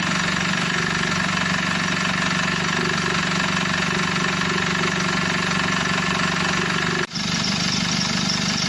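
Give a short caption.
Mercedes-Benz B-Class four-cylinder CDI diesel engines idling steadily, recorded under the open bonnet: one engine.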